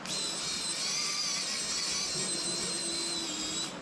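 Small electric screwdriver running as it drives a screw into a drone frame: a steady high-pitched whine that starts abruptly a quarter second in and stops abruptly just before the end, about three and a half seconds long.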